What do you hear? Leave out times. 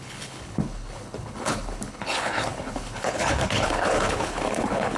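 Packaging of a Topps Chrome Black card box crinkling and tearing as the box is unwrapped and opened, with light clicks and knocks of the cardboard being handled.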